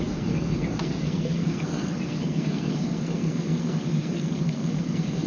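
Insects calling in a steady high drone over faint outdoor background noise.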